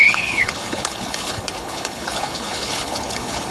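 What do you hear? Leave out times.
Paddle strokes of a two-man racing kayak, blades catching and splashing the water, with scattered sharp clicks over steady outdoor noise.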